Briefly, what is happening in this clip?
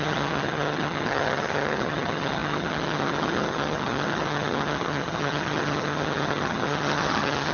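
Rush of air over a radio-controlled model airplane's onboard camera in flight, with the steady drone of its propeller and a faint low tone that wavers slightly. A few short hisses come and go.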